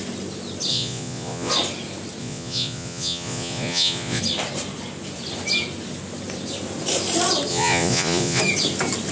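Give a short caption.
Small birds chirping, short high calls scattered throughout.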